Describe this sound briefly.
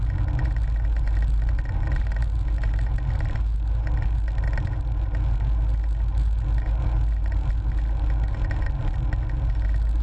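Steady low rumble of wind buffeting a bike-mounted GoPro's microphone, with road vibration from a moving cyclocross bike.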